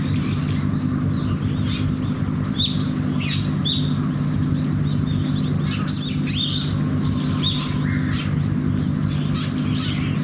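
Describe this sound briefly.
Wild birds chirping and calling over and over, over a steady low hum.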